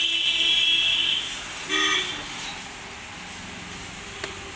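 A vehicle horn: one long honk that cuts off about one and a half seconds in, then a short second honk about two seconds in.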